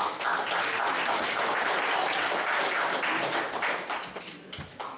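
Congregation applauding: a burst of many hands clapping that starts at once and fades out near the end.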